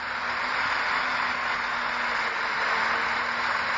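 Northern class 195 diesel multiple unit standing at the platform with its engines idling: a steady rushing noise with a constant low hum.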